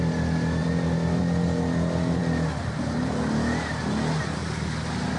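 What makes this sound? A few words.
ATV engine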